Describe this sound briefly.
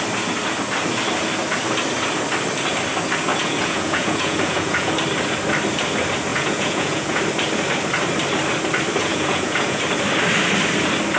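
Rota small offset printing press running.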